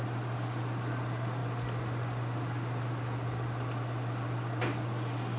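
A steady low hum with a faint hiss. Over it come a few faint clicks, some in quick pairs, from a computer mouse being clicked to open printer settings.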